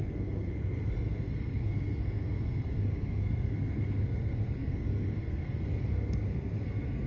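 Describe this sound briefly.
Airliner cabin noise during descent: a steady low rumble of engines and airflow heard from inside the cabin, with a thin steady whine above it.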